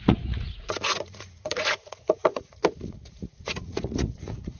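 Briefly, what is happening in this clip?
Shovel churning wet cement-sand mortar, mixed by hand in an old bathtub.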